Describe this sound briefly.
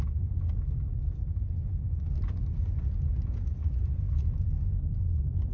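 Low rumble of a car driving slowly over a rough, potholed gravel road, heard inside the cabin, with scattered small clicks and knocks.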